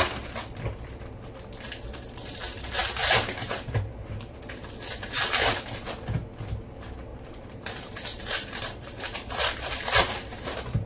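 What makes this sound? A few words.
card pack wrapper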